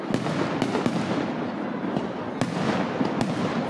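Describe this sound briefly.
Fireworks display: about ten sharp bangs from bursting shells at uneven intervals, over a steady background rush.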